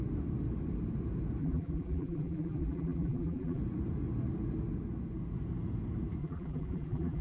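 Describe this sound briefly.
Steady low rumble inside the cabin of a Boeing 737-800, the noise of its two CFM56-7B engines and the airflow past the fuselage, in flight.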